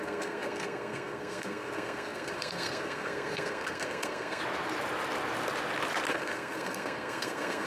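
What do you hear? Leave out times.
Steady hiss of an airliner cabin's ventilation.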